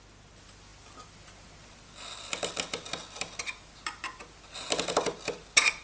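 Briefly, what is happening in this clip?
A steel marking knife scoring layout lines into wood against a sliding bevel, in several bursts of short scratchy strokes. Scattered sharp clicks of metal tools knocking against the wood and bench between them.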